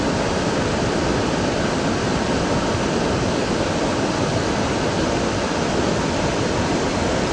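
Steady rushing of a waterfall and river current, an even wash of water noise with no change.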